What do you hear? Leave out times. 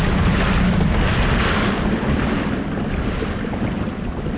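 Dinghy outboard motor running steadily under way, with water rushing past the hull and wind on the microphone.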